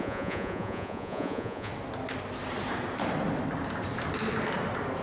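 Table tennis balls clicking off paddles and tables in a hall where several games are in play, an irregular patter of sharp ticks with one louder knock about three seconds in.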